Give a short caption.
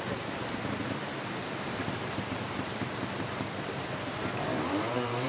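Two-stroke trials motorcycle engine running with throttle blips.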